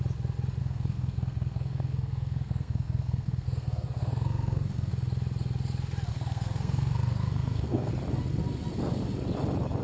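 Yamaha TDM 850 parallel-twin motorcycle engine running steadily at low revs while the bike rolls at walking pace. Rougher noise joins it in the last couple of seconds.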